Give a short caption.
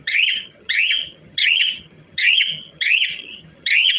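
Pet cockatiel chirping.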